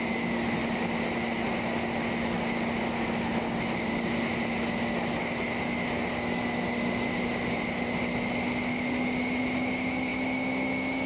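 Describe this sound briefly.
Motorcycle engine running at a steady cruise under a rush of wind and road noise.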